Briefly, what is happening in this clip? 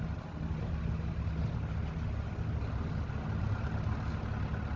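Agrale-based motorhome's engine running steadily while driving, heard from inside the cab, with tyre and road noise. The road noise gets louder and rougher at a few points.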